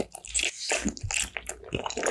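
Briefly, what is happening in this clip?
Close-miked ASMR eating: biting and chewing food. It is a dense, irregular run of sharp crunches and clicks, with a couple of longer chewing stretches.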